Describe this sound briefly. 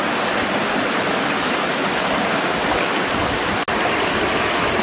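Shallow rocky forest stream flowing over stones: a steady rush of water.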